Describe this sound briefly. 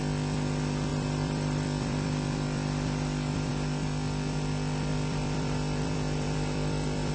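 Steady electrical hum and hiss, with a faint high whine above it, unchanging throughout; no bird calls are heard.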